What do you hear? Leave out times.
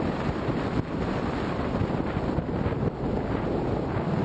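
Wind rushing over the microphone of a camera on a moving motorcycle, with the Ducati Multistrada's L-twin engine running underneath. The sound is loud and steady, with a low, rumbling rush and no sharp events.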